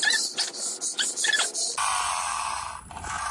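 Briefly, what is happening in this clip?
A few light clicks and handling noises.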